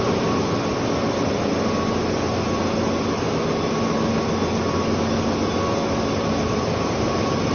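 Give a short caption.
Loud, steady din of a ship's engine room, with its diesel engines running and a constant hum under the noise.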